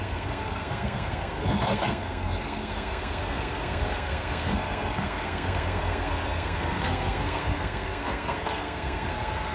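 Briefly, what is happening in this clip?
Caterpillar 315C tracked excavator running steadily at work, its diesel engine and hydraulics droning, with a few sharp knocks as it digs.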